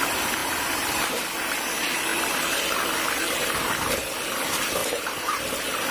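Electric hand mixer running steadily, its beaters whisking a thin, runny batter in a plastic bowl.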